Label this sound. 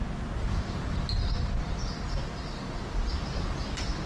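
bird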